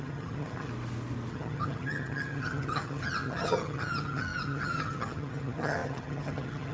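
Lab-mix puppies whimpering: a thin, high whine begins about one and a half seconds in and runs for about three seconds, wavering up and down. Short yelps follow near the end.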